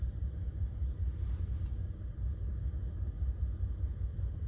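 Car cabin rumble while driving: a steady low hum of engine and road noise heard from inside the car.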